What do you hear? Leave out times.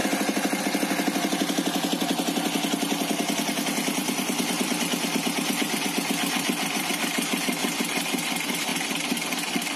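Stationary engine running steadily and driving a sawmill's large circular saw blade through a belt, the blade spinning without cutting.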